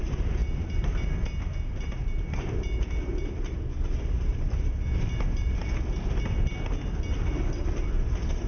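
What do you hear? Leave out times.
Loaded bulkhead flatcars of a freight train rolling past at close range: a steady rumble of steel wheels on the rails, with repeated clacking as the wheels cross rail joints.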